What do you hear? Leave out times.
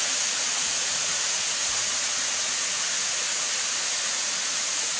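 Waterfall rushing steadily as water pours down over rock close by, a constant full hiss.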